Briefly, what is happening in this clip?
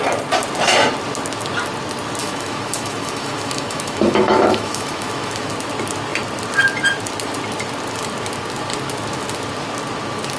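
Chicken wings sizzling on a hot flat-top griddle, a steady crackle.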